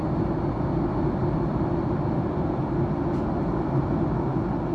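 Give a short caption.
Airliner cabin noise: the steady roar of jet engines and rushing air heard from inside the cabin.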